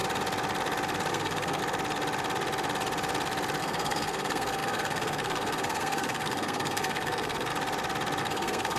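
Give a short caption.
Super 8 film projector running steadily: a continuous mechanical whir with a constant high whine.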